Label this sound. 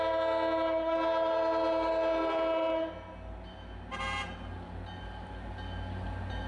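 train horn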